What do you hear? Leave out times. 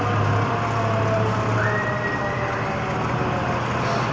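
Fire engine's siren winding down in a slow falling wail over the steady low rumble of the truck's engine.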